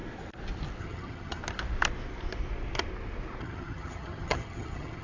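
A few sharp metallic clicks and knocks, the loudest about two, three and four and a half seconds in, from a ZipDee awning's arm hardware being handled and locked in place, over a low rumble.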